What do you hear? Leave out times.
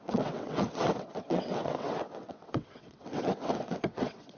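A hatchet chopping into river ice: many irregular sharp blows with crunching and scraping of broken ice, opening a hole to reach the water.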